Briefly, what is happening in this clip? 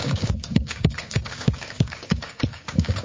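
A small audience getting up and moving about after a talk.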